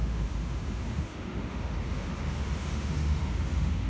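Steady city street traffic noise: a continuous low rumble with a hiss on top, a little brighter in the first second.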